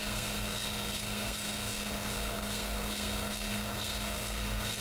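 Steady low electrical hum, with faint light ticks about twice a second.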